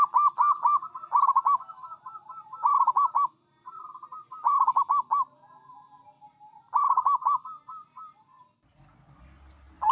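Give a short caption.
Zebra doves cooing.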